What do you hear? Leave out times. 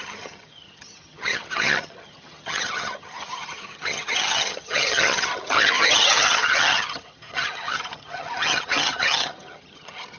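Axial radio-controlled Jeep crawler's brushless electric motor whining in repeated short, irregular throttle bursts.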